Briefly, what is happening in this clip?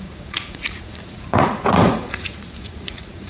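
Hands opening a plastic slime container.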